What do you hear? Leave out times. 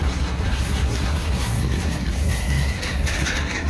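Freight cars of a CSX manifest train rolling past: a steady low rumble of steel wheels on the rails, with a few brief metallic clanks.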